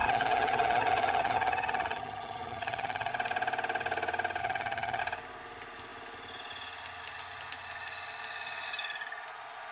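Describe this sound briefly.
Milling machine running a slitting saw that whines as it cuts through a metal rod clamped in a vise, slitting the conrod's big-end bushing in two.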